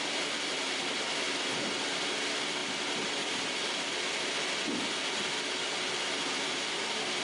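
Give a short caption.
Portable jobsite table saw running and ripping long reclaimed wooden floorboards. Its high whine dips in pitch several times as the blade bogs into the cut, over a steady rasp of blade on wood.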